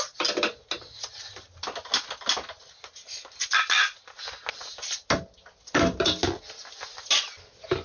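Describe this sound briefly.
Irregular metallic clinks, scrapes and knocks of tools and wheel hardware during a wheel change on a car.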